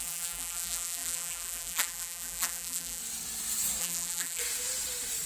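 Egg and potatoes frying in oil in a black pan over a wood fire: a steady sizzle, with a few sharp clicks.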